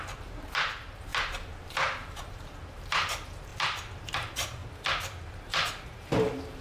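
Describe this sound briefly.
Kitchen knife chopping sweet pepper on a plastic cutting board.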